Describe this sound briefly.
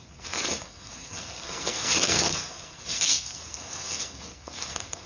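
Cardboard shipping box being cut and torn open and bubble wrap pulled off: irregular scraping, ripping and crinkling.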